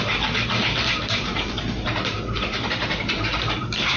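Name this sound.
spoon stirring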